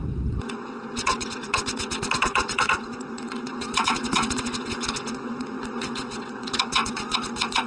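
Hand wrench tightening the nuts of a steel bracket: runs of quick metallic clicks with short pauses between.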